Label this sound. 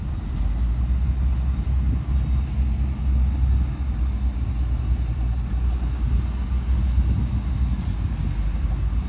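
dump truck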